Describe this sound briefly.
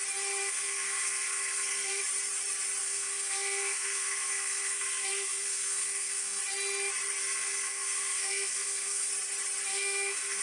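CNC engraving machine's high-speed spindle milling a brass die with a fine engraving bit.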